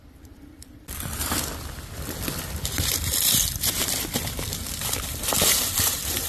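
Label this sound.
leaves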